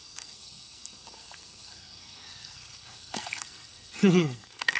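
Wet mud sloshing and dripping as hands push a toy tank through a tray of liquid mud and smear mud over it, in small irregular splashes mostly in the second half. About four seconds in, a short voice exclamation falling in pitch is the loudest sound.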